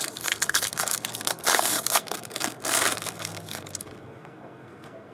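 Foil wrapper of a 2013 Tribute baseball card pack crinkling and tearing as it is pulled open by hand. The dense crackle lasts about four seconds, then stops.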